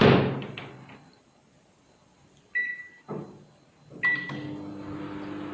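Microwave oven door shut with a loud thud, then two short keypad beeps about a second and a half apart, and the oven starts a heating cycle, running with a steady hum.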